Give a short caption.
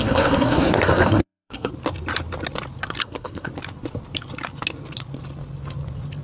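Close-miked mouth sounds of eating soft cream cake: wet chewing and lip smacks.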